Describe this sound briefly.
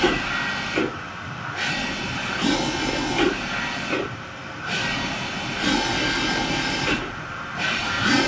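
BF30 milling machine spindle, belt-driven by a 1.5 kW AC servo motor, running steadily at 3000 RPM.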